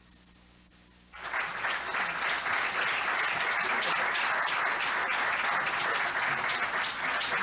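Audience clapping, starting suddenly about one and a half seconds in and going on as steady applause.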